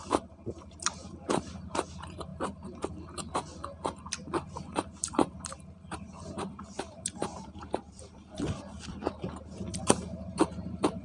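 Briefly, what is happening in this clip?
A person chewing food close to a clip-on microphone.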